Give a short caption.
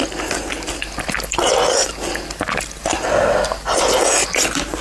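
Close-miked chewing of boiled dumplings: wet mouth clicks throughout, with several louder spells of chewing.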